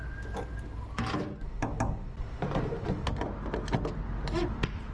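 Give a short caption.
Diesel running from a high-flow pump nozzle into a lorry's fuel tank, a steady rushing hiss.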